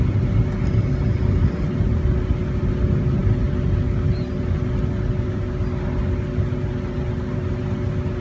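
Low rumble of distant thunder slowly dying away, with a faint steady hum under it.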